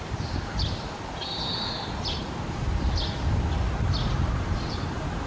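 Common kingfishers calling: a faint series of short, high, sharp calls about once or twice a second, with one longer drawn-out call about a second in, over a low rumble.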